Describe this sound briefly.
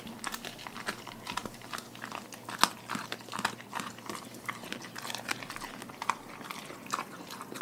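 Dog chewing and crunching a whole raw fish, with irregular wet bites and sharp crunches.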